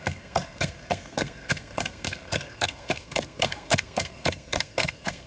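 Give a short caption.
Wooden pestle pounding chili paste in a wooden mortar.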